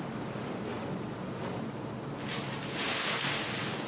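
Clothing fabric rustling as dresses are handled and moved, starting about halfway through after a quiet stretch of room tone.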